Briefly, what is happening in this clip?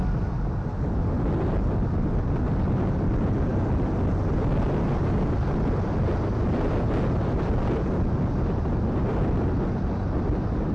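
Heavy, steady wind rumble on the microphone of a moving motorbike, with road and traffic noise underneath.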